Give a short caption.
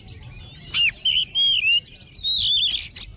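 Oriental magpie-robin (kacer) singing.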